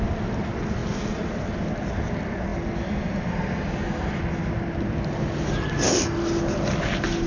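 Steady low outdoor rumble of wind on the microphone, with a faint steady hum throughout. A single short, sharp sound about five and a half seconds in is the loudest moment.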